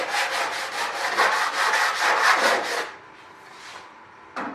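Edge of a sheet-aluminium inspection cover rubbed back and forth on sandpaper laid flat on a bench: a quick run of scraping strokes, about five a second, for about three seconds, taking a little more off a tight edge to fit. A brief knock follows near the end.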